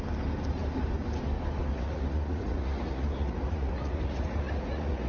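Wind buffeting the microphone: a loud, steady low rumble with a fainter hiss above it.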